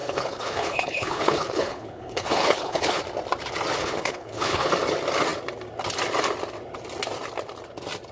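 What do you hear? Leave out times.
Crisping sugar-and-butter-coated popcorn being stirred in aluminium foil baking pans: a dry crunching, crackling rustle of the stiff kernels against each other and the foil, in uneven bursts with short pauses. The crunch is the sign the coating is baking crisp.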